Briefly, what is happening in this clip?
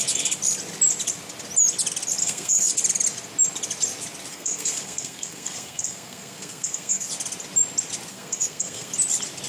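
Hummingbirds chittering.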